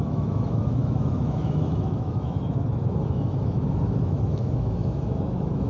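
Steady running of a motorcycle engine at low speed, mixed with the hum of surrounding cars and scooters in slow city traffic on a wet road.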